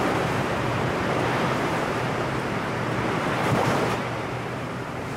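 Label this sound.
ocean waves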